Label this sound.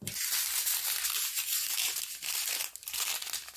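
plastic bag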